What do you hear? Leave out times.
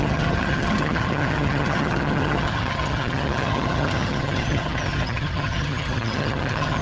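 Motokettu off-road vehicle's engine running steadily while being ridden, with low uneven rumble from the ride over rough ground.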